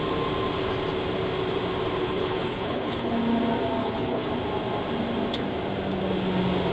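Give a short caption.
Orion VII NG transit bus under way, its Cummins ISL diesel engine pulling steadily over road and running noise.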